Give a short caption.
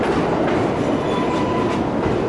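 R142A subway train departing.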